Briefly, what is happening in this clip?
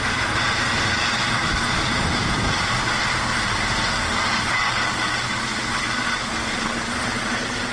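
Eurocopter EC135 helicopter climbing away after takeoff: twin turbines and rotors running with a steady high whine over a low rumble.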